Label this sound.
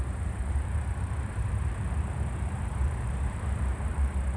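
vehicle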